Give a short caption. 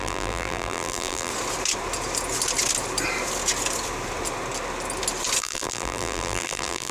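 Keys jangling inside a car's cabin in three short bouts of jingling and clicking.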